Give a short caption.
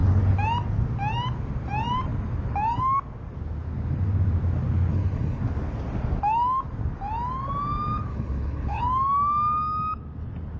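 Police siren giving a series of short rising whoops in bursts, some quick and close together and one longer, over steady wind and road rumble from a moving motorcycle.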